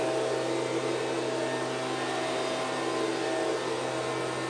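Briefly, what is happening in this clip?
Stihl BG 86 C handheld leaf blower's two-stroke engine running steadily at a constant speed and pitch.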